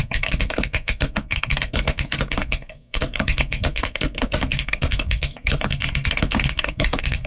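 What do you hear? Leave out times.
Continuous typing on an AK820 Max mechanical keyboard with an FR4 plate, Avocado linear switches and dye-sub PBT Cherry-profile keycaps: a dense, fast run of keystrokes broken by a few short pauses, heard close up.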